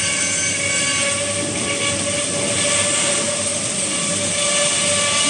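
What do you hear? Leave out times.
Steady machinery noise: a dense hiss with several high whining tones that come and go.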